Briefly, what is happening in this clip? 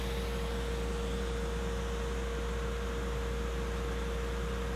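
Fire engine pump running steadily while a charged hose line flows water through a nozzle, giving a steady rush of water over a low rumble with a constant tone.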